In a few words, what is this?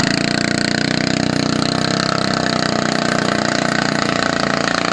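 go-kart engine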